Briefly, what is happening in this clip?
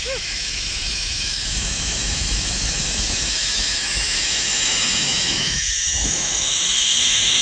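Zipline trolley pulleys running along the steel cable: a loud, high hiss and whir with wind rumbling on the microphone.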